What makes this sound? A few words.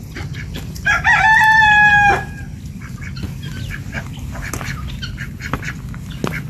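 rooster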